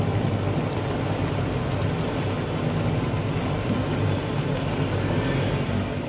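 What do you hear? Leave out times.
Prawn curry sizzling and simmering in a frying pan over medium heat, stirred with a spatula, with a few light knocks of the spatula against the pan.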